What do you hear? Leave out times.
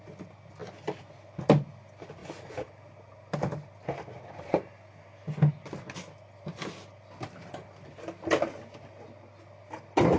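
Cardboard case of trading card boxes being opened and handled, the boxes lifted out and set down on a table.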